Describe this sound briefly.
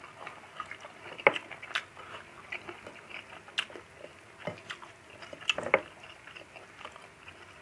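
Close-up chewing and small wet mouth clicks of a person eating rice by hand, in short irregular ticks.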